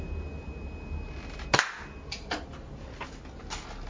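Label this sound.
airsoft rifle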